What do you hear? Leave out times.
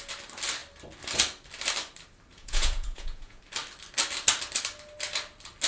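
QiYi WuQue 4x4 speed cube being turned by hand during a solve: quick bursts of plastic clicking and clacking as the layers move, separated by short pauses, with a couple of dull bumps. The cube is set up loose out of the box and turns smoothly.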